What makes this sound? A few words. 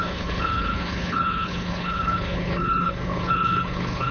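truck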